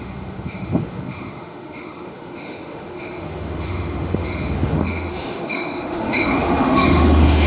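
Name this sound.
passenger train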